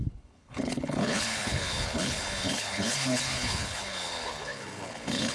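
Small two-stroke dirt bike kick-started: the engine catches a little under half a second in and runs, its pitch repeatedly falling as the revs drop back, with a few sharp rises.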